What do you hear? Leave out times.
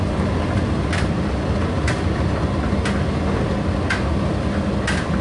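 Indesit IDC8T3 condenser tumble dryer running, its drum turning with a steady motor hum and rumble. Irregular sharp clicks and knocks come through as the clothes tumble against the drum.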